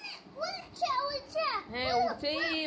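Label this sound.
child voice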